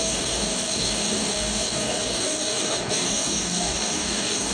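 Small plastic-geared DC hobby motor running steadily under an L293D motor driver. It drops out briefly twice, about three seconds apart, as the driver brakes it for 200 ms before it reverses direction.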